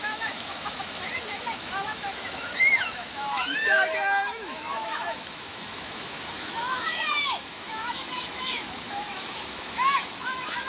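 Steady rush of river water pouring over a small rocky cascade, with people's voices calling out over it. The voices are loudest about a third of the way in and again near the end.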